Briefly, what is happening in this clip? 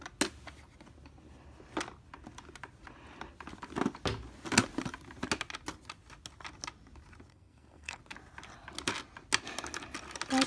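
Handling noise from plastic doll toys being moved about: irregular clicks, taps and knocks with some rustling.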